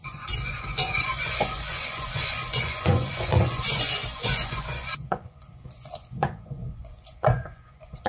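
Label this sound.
whisk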